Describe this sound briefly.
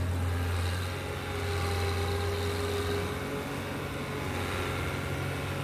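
Combine harvester running steadily while it cuts and threshes standing oats: a loud low engine hum with a layer of steady whining tones from the working machinery.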